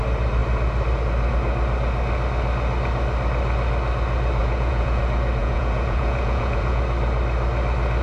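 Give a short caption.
Pipistrel Virus light aircraft's piston engine and propeller running steadily in flight, a constant low drone.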